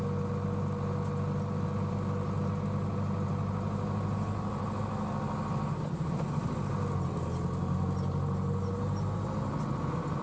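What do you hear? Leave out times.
International Harvester tractor's diesel engine running steadily under way, heard from inside the cab, with a steady whine over the engine note.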